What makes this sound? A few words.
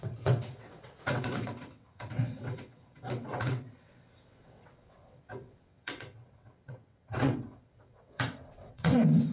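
object handling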